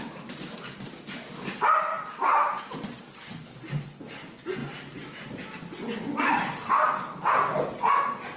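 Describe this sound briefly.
Small dogs barking and yipping in scattered bursts while they play chase.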